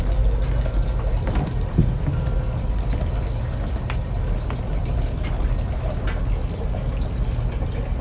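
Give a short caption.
Water trickling steadily from a small garden water feature.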